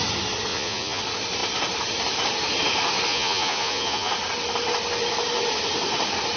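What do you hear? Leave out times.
GBRf Class 66 diesel locomotive passing at speed, hauling a long rake of engineers' wagons. The engine is heard briefly.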